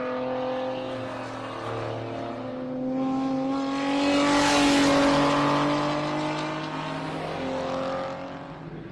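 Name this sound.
race car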